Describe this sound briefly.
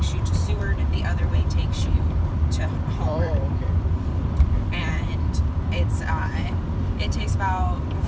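Steady road and engine rumble inside the cab of a Chevrolet van cruising on a wet highway, with faint talking over it.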